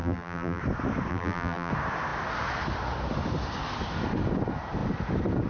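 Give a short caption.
Strong gusty wind buffeting the microphone, with the engines and propellers of a Dash 8 twin turboprop airliner on a crosswind landing approach.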